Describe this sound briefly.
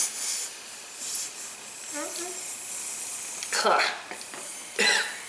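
Two people breathing in alcohol mist from latex balloons and holding it, with a few breaths out, a short cough and brief wordless voice sounds.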